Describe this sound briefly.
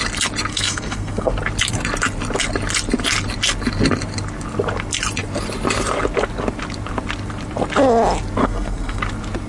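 Close-up mouth sounds of eating: steady chewing with many crisp, crunchy bites of raw zucchini.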